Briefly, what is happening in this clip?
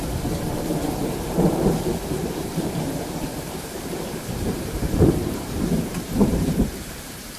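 Thunder rolling over steady rain.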